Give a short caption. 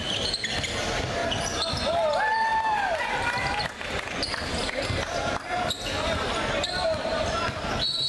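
Indoor basketball gym: many voices talking and shouting in an echoing hall, with a basketball bouncing on the hardwood floor.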